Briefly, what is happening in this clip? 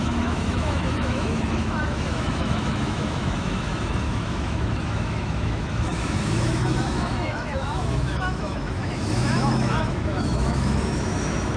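Busy city street ambience: a steady rumble of road traffic with passers-by talking.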